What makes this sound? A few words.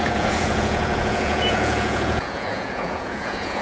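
boat engine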